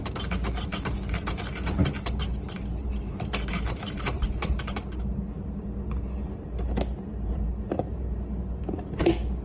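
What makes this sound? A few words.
whisk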